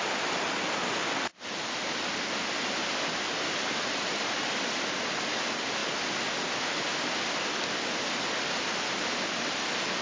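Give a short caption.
Mountain stream rushing and splashing over rocks in small cascades: a loud, steady rush of water.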